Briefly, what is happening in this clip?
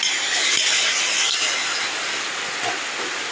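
A metal spoon clinking and scraping against a plate.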